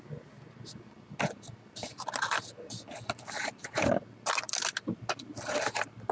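Baseball trading cards being handled: irregular scraping and rustling, which gets busier about a second in.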